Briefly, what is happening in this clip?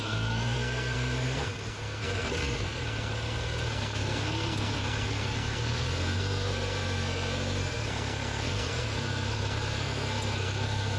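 Kawasaki Z900's inline-four engine on its stock exhaust, running at low, fairly steady revs while the bike is ridden slowly.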